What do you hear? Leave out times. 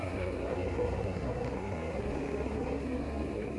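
Street ambience.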